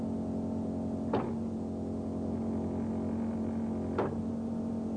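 A steady droning hum with two brief falling whistles, about three seconds apart.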